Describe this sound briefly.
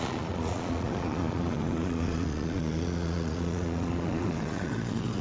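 City street traffic: a steady wash of passing vehicle engines and tyre noise.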